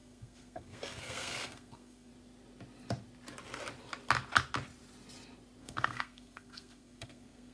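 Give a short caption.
Tools and a ruler being handled while fabric is measured and cut on a cutting mat.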